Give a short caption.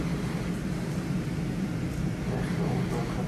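Steady low machine hum.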